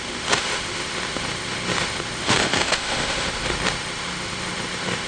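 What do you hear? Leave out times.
Steady static hiss with a faint low hum, broken by sharp clicks.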